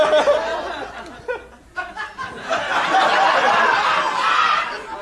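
Comedy club audience laughing at a roast punchline. The laughter breaks off briefly just before one and a half seconds in, then swells again and fades.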